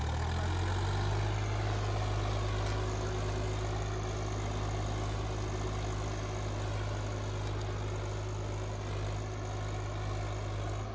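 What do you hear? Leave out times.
Swaraj 744 XT tractor's three-cylinder diesel engine running steadily at low speed while pulling a trolley heavily loaded with sugarcane.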